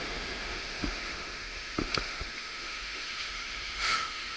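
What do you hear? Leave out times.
Mountain bike descending a dirt trail: rushing wind on the helmet camera's microphone mixed with tyre noise over dirt and knocks and rattles from the bike.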